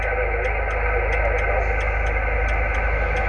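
Icom IC-706 HF transceiver receiving single-sideband on the 20-metre band: steady narrow-band static with a weak, garbled voice under it, then a stronger voice saying "hello" near the end. A faint, quick ticking runs through the static.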